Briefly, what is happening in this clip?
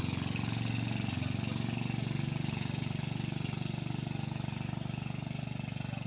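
Motorised outrigger boat (bangka) engine running steadily close by, with a fast, even firing beat.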